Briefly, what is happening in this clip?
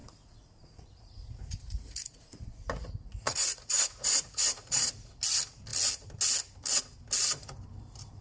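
Ratchet wrench with a T45 Torx bit clicking as it backs out pre-loosened bolts at the strut tower.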